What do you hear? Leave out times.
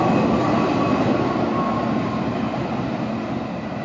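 Empty intermodal well cars rolling past close by: a steady rumble and clatter of steel wheels on rail, with a faint high squeal from the wheels.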